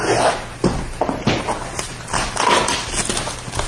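A cardboard Panini Prizm baseball-card retail box being handled and opened by hand: a brief scrape of cardboard, then irregular light clicks and knocks of the box and its flaps, the sharpest a little past the middle.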